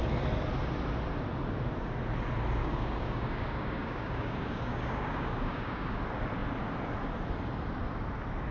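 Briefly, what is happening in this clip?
Steady street traffic with cars passing.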